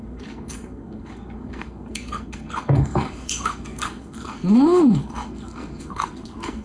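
Close-up eating sounds: wet clicks and smacks of sipping and chewing, a knock about two and a half seconds in as the glass is set down on the table, and a short rising-then-falling 'mmm' of enjoyment about four and a half seconds in.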